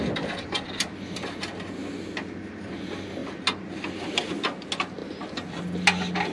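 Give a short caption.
Hand tools clicking and knocking irregularly as electricians work on a power pole hookup.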